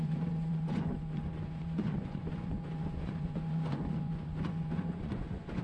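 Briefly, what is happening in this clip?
A small aluminium boat's motor running with a steady hum while under way, with wind buffeting the microphone and water splashing against the hull.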